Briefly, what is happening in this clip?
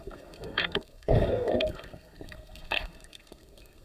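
Water heard underwater on the camera.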